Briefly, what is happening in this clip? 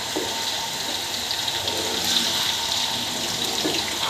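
Indian mackerel frying in hot oil in an aluminium wok: a steady hissing sizzle that grows louder as more fish go in, with a couple of sharp spits from the oil.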